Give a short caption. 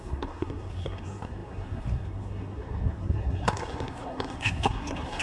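Tennis balls struck by rackets and bouncing on a hard court during a doubles rally: sharp pops at uneven intervals.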